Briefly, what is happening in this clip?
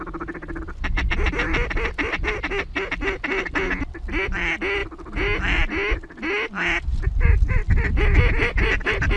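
A large flock of waterfowl calling overhead in a dense, continuous chorus of short calls.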